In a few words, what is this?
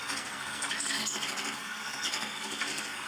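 cordless drill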